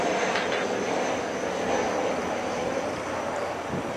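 Twin GE90 jet engines of a Boeing 777-200F freighter running as the aircraft rolls out on the runway after landing: a steady, broad rumble with a thin high whine, slowly fading.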